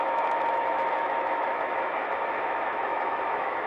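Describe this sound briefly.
MTH O gauge model diesel locomotives running on three-rail track.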